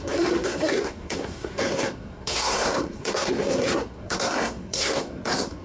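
Slotted metal spatula scraping back and forth across a honeycomb-textured stainless steel wok while stirring thick masala gravy: repeated rasping strokes, about two a second.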